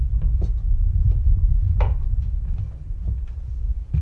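A few sharp knocks and clunks from a Kubota mini excavator's cab door and frame as someone climbs out, over a low, uneven rumble.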